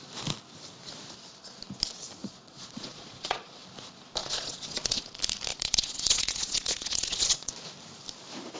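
A trading-card booster pack torn open by hand, its wrapper crackling and crinkling in a loud burst between about four and a half and seven and a half seconds in. Before that come light clicks and rustles of cards being handled.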